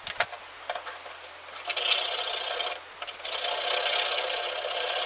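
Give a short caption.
A fine-bladed hand frame saw cutting a metal plate in rapid, sped-up strokes.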